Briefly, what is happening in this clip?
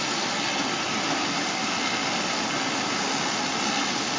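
Rotary hard-surface cleaner with vacuum recovery running over wet brick pavers: a steady, loud hiss of spinning water jets and suction, with a faint whine underneath.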